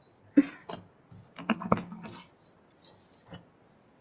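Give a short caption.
Scattered faint clicks and knocks with brief, indistinct voice sounds, heard through an online meeting's microphone.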